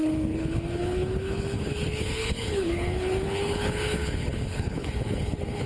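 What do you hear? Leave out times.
Sport motorcycle engine at track speed, its pitch falling and climbing slowly through the corners, with a couple of sudden pitch steps from gear changes. Heavy wind rush on the onboard microphone runs underneath.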